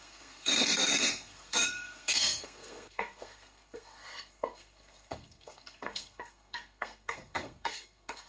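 Kitchenware clatter: a loud scrape of a spoon in a ceramic bowl about half a second in, then a wooden spatula scraping and knocking on a frying pan as chicken is tipped into the bowl, a run of short knocks about three a second.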